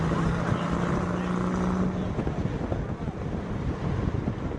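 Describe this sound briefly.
Car driving slowly with its engine running and wind buffeting the microphone.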